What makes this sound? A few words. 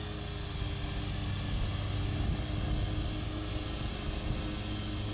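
lawn mower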